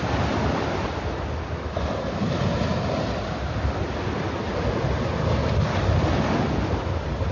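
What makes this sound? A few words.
ocean waves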